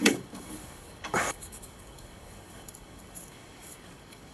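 Felt-tip marker rubbing on the steel of a lathe chuck's jaws and workpiece, faint. Two short strokes come in the first second and a half.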